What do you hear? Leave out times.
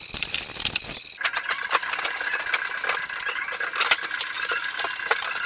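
Continuous metallic clattering and rattling from a Bosch Reaxx table saw on its wheeled folding stand as it is handled.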